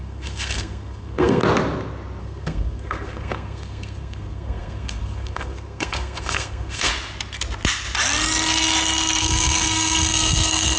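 Plastic clicks and knocks as the battery packs and drill are handled. Then a sharp click, and about two thirds in a Makita 9.6 V cordless angle drill's motor starts and runs steadily at one even pitch.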